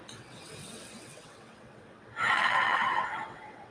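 A person taking a slow deep breath during a guided breathing exercise: a faint inhale, then a louder, airy exhale that starts a little past halfway and lasts about a second.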